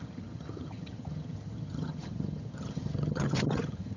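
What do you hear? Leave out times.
Domestic tabby cat purring faintly, with scattered small clicks.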